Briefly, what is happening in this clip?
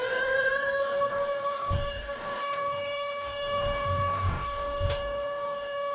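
A long siren-like wail played through a small radio's speaker.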